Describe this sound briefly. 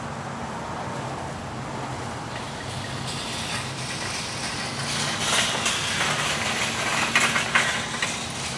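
Grocery store entrance ambience: a steady low hum under a wash of background noise.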